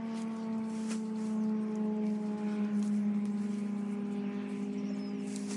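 A steady, humming drone of a distant motor, its pitch sinking slowly, with a few faint rustles or clicks.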